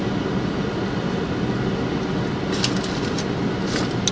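Steady running drone of a car, with a constant low hum, heard from inside the cabin. A few faint crinkles of the paper fry wrapper come about three and four seconds in.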